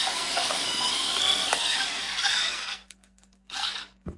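Cordless rotary power cutter running as it saws through a hard plastic clamshell package, its motor whine wavering as the tough plastic bogs it down. It stops about three seconds in, followed by a few short handling noises and a sharp click.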